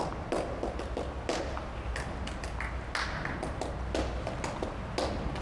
La Motte-Servolex, France - Sous le pont
Sur la piste cyclable qui mène à Chambéry, l'Avenue Verte arrêt pour écouter ce qui se passe sous le pont de l'A41 et tester l'acoustique.
20 February 2014